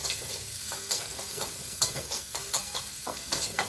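Ground pork sizzling in oil in a frying pan while a spatula stirs it, scraping and clicking against the pan at irregular moments. The meat is being browned.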